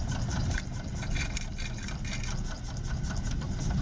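Small model steam engine running with a rapid, steady mechanical clatter.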